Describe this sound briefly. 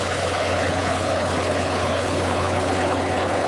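Large farm tractor's diesel engine running steadily under load as it pulls a seed drill, a constant low drone.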